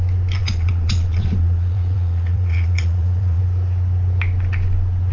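Scattered light metallic clicks and scrapes of a flathead screwdriver tip working against a Quantum Catalyst spinning reel's body, prying at a part held fast by a stuck bearing.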